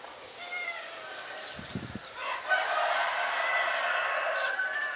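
A rooster crowing once: one long pitched call starting about halfway through and lasting a couple of seconds. Fainter short bird calls come before it, with a brief low thump just before the crow.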